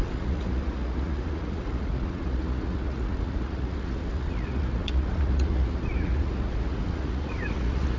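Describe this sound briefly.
Steady low rumble of riding noise and wind on a camera mounted on a moving bicycle.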